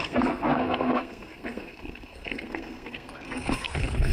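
Mountain bike rattling over a rough, rocky trail: scattered metallic clicks and clatters from the bike, busier in the first second and again near the end, quieter in between.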